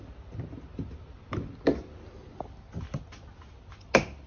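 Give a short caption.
Scattered clicks, taps and knocks of plastic body panels and catches being handled as the bonnet over an Aixam microcar's engine is opened.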